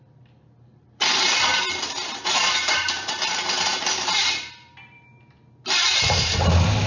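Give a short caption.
A 350 Chevrolet small-block V8 on an engine stand, run without mufflers.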